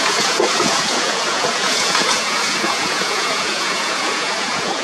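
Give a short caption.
Steady outdoor hiss of wind.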